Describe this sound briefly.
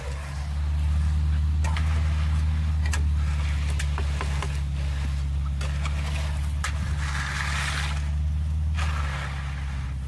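Engine running steadily.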